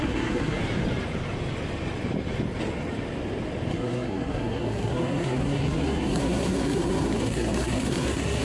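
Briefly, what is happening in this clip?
Wind rushing over the microphone and road noise from a moving motor scooter in traffic, with the scooter's engine hum underneath.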